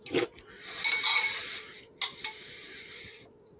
Eating slurping borscht soup at the festival
eastern, lunch, russian, food, soup, taste, dishes, slavic, bowl, beetroot, slurping, borscht, red, smak, eating, ukraine, festival, coisine, ukrainian, beet, lithuanian, european, polish, cabbage